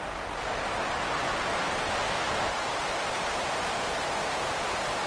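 Loud TV static, a harsh, even hiss of white noise that cuts off suddenly near the end and gives way to a steady test-card beep.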